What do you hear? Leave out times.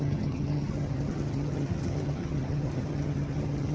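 Steady low drone of a jet airliner's cabin noise in cruise flight, the engines and rushing air heard from inside the cabin.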